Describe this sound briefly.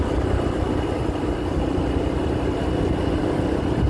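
Small motorbike cruising at steady speed: the engine runs evenly under a steady rush of wind and road noise.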